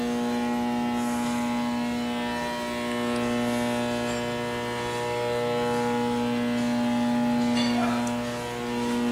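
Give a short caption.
Steady electrical hum of ship's engine-room equipment by the switchboard: a low, even drone made of several constant tones, swelling and fading a little but never stopping.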